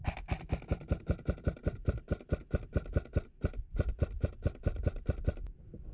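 AR-15-style airsoft rifle firing a long string of rapid shots, about seven a second, with two brief breaks in the firing; it stops about five and a half seconds in.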